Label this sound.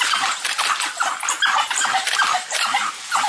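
wild dogs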